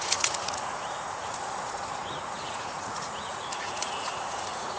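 Small campfire of dry twigs and birch bark crackling, with a cluster of pops in the first second and a single sharp pop near the end.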